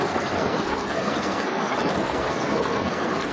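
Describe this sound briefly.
Steady rain falling and splashing on a wet surface, an even, unbroken hiss.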